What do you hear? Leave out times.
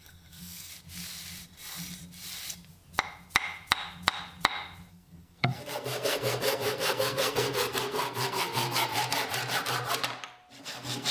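Saw cutting through a walnut block in two long, steady passes.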